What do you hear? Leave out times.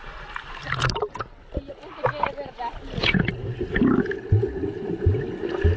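Splashing and gurgling water from swimmers, heard by a camera at the waterline.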